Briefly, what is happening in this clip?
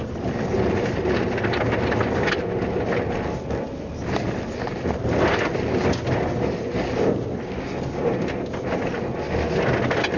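Honda Civic Type-R FN2 driven hard on a snowy road, heard from inside the cabin: the four-cylinder engine running under load beneath loud road noise, as rally studded tyres crunch over snow and ice with frequent knocks and thumps from the rough surface.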